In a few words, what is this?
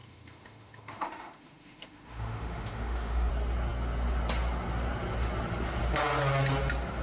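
vehicle engine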